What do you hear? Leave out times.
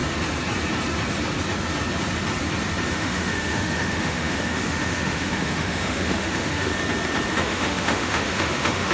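CHM-SGT1700 synchro-fly paper sheeter running at speed: a loud, steady mechanical noise from paper web running over steel rollers into the cutter.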